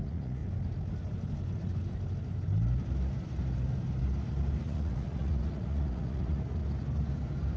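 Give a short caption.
Kubota DC-70X combine harvester's diesel engine running steadily under work.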